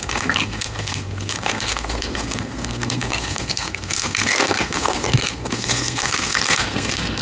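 A foil-lined Garbage Pail Kids trading card pack wrapper being torn open and crinkled by hand: a run of crackles and rips, loudest about four and a half seconds in.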